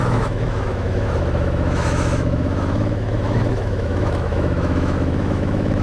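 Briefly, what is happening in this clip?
Honda Africa Twin's parallel-twin engine running on the move, its note holding steady and easing briefly a couple of times as the throttle comes off, under wind rush.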